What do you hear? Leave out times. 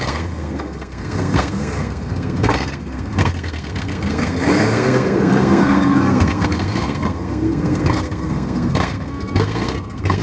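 1997 Ford Ranger's engine, heard from inside the cab, revving up and falling back again and again while driven in a demolition derby, with several sharp bangs and clatter from impacts.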